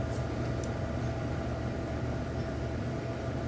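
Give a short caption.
Steady low electrical hum with a few fixed tones over a light hiss, the background noise of the recording room and equipment.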